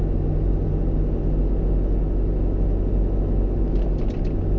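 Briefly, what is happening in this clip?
Tatra 8x8 truck's engine and drivetrain running steadily under way, heard from inside the cab as a low, loud drone.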